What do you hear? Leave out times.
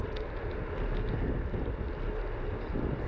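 Wind buffeting the microphone of a bike-mounted action camera while riding on a paved road, with a steady low rumble and hum of road noise.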